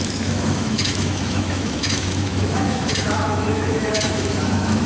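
250X horizontal flow-wrap pillow packing machine running, with a steady low hum and a sharp click about once a second as it cycles.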